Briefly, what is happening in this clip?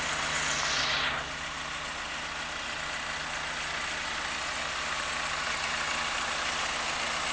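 Ford Transit minibus diesel engine idling steadily with the bonnet open.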